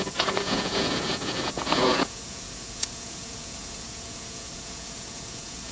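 Camcorder room sound cuts off abruptly about one and a half seconds in, giving way to a steady hiss from a blank stretch of videotape, broken once by a single faint click.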